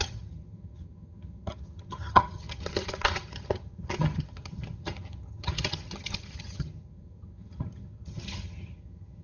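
Pokémon trading cards being handled and swapped in the hand: the cards rustle and flick against one another in irregular bursts with sharp clicks, busiest in the middle.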